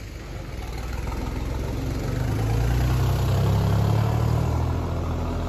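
Engine of a farm vehicle running nearby, a deep steady drone that grows louder from about two seconds in and eases again near the end.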